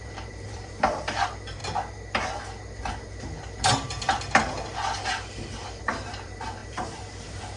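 A cooking utensil scraping and knocking irregularly against a large non-stick pan while stirring chopped shallots softening over low heat, with the strokes coming more often in the first half.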